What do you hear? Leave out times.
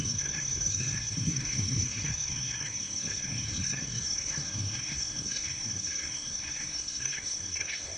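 Insects and birds calling.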